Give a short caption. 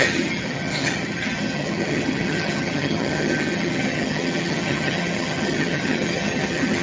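Mixed freight train of boxcars, tank cars and flatcars rolling steadily past, a continuous rumble of steel wheels on the rails.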